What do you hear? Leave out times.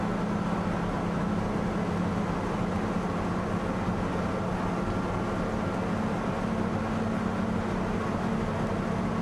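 Detroit Diesel 6-71 two-stroke inline-six diesel of a Seagrave fire engine, heard from inside the cab as the truck drives along. It runs with a steady drone, and the engine speed shifts only slightly.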